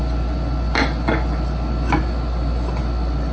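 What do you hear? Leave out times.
Sparse, irregular light knocks and clicks of hand tools and wood on a workbench during hand-cut dovetail work.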